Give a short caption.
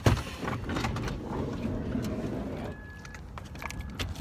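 A minivan door opening and a person climbing out, with scattered clicks, knocks and rustling from handling.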